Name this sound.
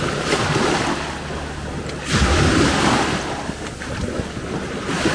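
ocean waves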